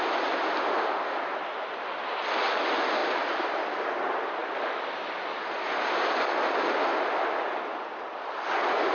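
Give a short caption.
Small waves washing onto a lakeshore.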